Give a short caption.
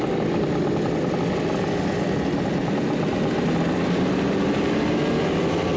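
Two-stroke scooter engines running under way in a convoy, the nearest engine droning steadily with its pitch slowly rising and falling as the throttle changes, over a constant rush of wind and road noise.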